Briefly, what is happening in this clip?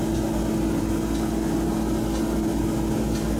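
Steady low electrical hum of room equipment.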